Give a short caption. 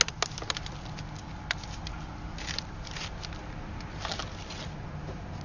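A fire of newspaper and scrap shed wood crackling as it catches.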